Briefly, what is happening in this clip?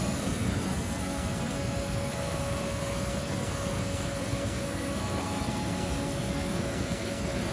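Truck-mounted street sweeper running, its gutter broom spinning and brushing along the curb over milled asphalt. It makes a steady engine drone with a constant whine above it.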